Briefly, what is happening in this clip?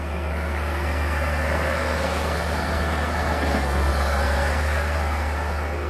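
2005 Bobcat 442 mini excavator's diesel engine running steadily under hydraulic load as the machine moves.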